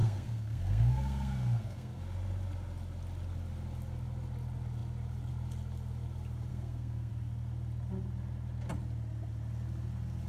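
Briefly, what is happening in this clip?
1996 Jeep Grand Cherokee ZJ's engine revving up and down again and again as it works through deep mud.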